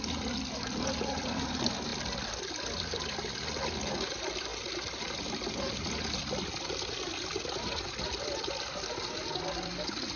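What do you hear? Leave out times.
Water running steadily from an outdoor tap into a plastic basin.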